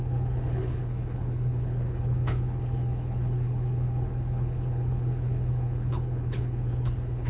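Steady low hum of running machinery, with a handful of light clicks in the second half.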